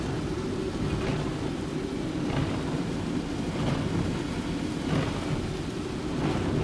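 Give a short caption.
Steady low rumble of tyre, wind and engine noise inside a car's cabin as it drives on a wet road in rain, with rain hitting the windshield and the wipers sweeping.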